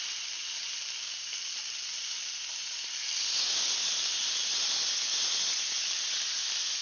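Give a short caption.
An oiled grill pan heating, with a few light clicks and ticks over a low hum.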